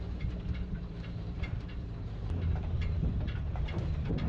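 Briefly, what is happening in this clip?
Four-wheel drive's engine running while driving over a rough track, with frequent clicks and rattles.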